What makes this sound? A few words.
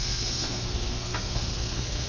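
background noise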